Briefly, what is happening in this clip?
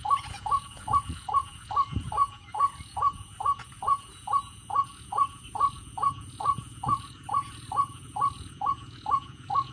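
A white-breasted waterhen call played through a battery-powered bird-caller speaker.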